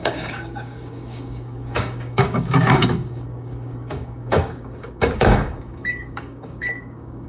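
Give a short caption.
A few knocks and clunks of handling at the microwave oven.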